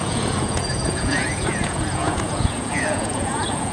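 Horse trotting on sand arena footing, its hoofbeats faint under a steady high-pitched whine, with one sharper knock about two and a half seconds in.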